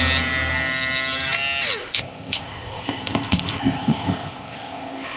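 Small handheld rotary tool (mini grinder) running at steady speed against a diecast metal car body, a whining motor note, then spinning down with falling pitch about one and a half seconds in. A few sharp clicks and taps follow as the metal body is handled.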